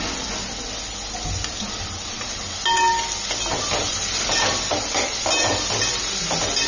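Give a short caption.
Chopped onions and green chillies sizzling in hot oil in an aluminium pot.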